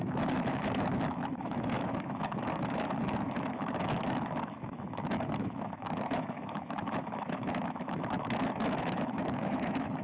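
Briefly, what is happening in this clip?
Mountain bike riding over a rough dirt trail, heard from a camera mounted on the bike: a steady rush of wind and tyre noise on the microphone with constant rattling and knocking from the bumps.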